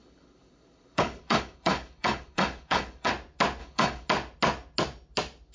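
A hammer tapping the handle of a Phillips screwdriver to drive it through the soft eye of a coconut, punching a hole to drain the milk. About fourteen even blows, roughly three a second, begin a little over half a second in, each with a short ring.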